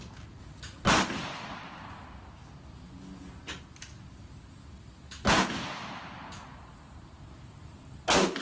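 Three single gunshots from a short carbine, a few seconds apart, each followed by a fading echo.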